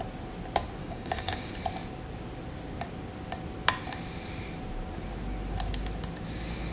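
Small, sharp, irregular metallic clicks and taps of a hook pick working the pins inside a FAB 2000 lock cylinder under tension, with a quick cluster of clicks about one and a half seconds in: picking to set the first and fifth pins.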